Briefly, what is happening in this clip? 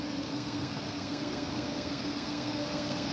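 WAP-7 electric locomotive pulling out slowly, running with a loud, steady drone and a hum held at one pitch.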